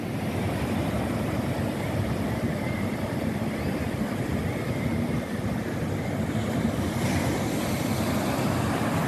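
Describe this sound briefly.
Ocean surf breaking and foaming: a loud, steady rush of waves with no single crash standing out.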